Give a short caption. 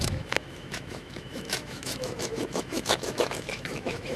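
Knife scraping the scales off a fish, in quick, irregular strokes.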